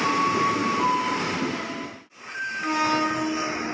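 KRL commuter electric train, an ex-Japanese EMU, running alongside the platform: steady wheel-and-rail rumble with short, stepped whining tones from its motors. The sound cuts out sharply about halfway through and comes back with the train still running.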